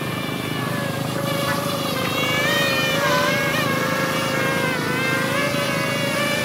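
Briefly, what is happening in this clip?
DJI Ryze Tello mini quadcopter in flight, its propellers whining, the pitch wavering and the sound growing louder.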